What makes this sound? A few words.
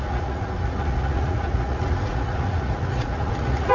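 car horn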